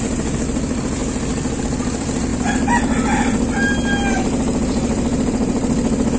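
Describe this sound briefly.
Top-loading washing machine running with its tub spinning, a steady motor hum.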